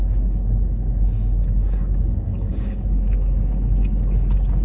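Steady low rumble inside a car's cabin, with faint chewing noises over it.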